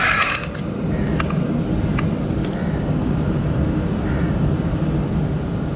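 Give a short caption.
Handling noise close to the microphone: rubbing and scraping.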